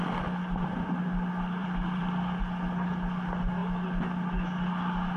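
Steady, even hum of a fishing boat's engine running, with a couple of faint knocks.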